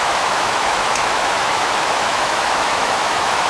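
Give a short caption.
Steady, even hiss of background noise.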